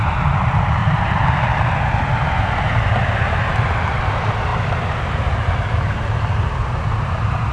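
Jet airliner engines passing: a steady rumble with a faint whine that slowly falls in pitch.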